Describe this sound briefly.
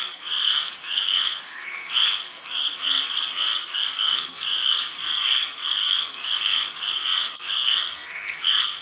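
A chorus of many frogs calling at night.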